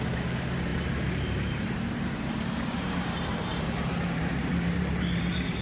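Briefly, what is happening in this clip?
Engines of modified race pickup trucks running at low speed as the trucks drive slowly past one after another. A steady low engine hum swells and fades as each truck passes.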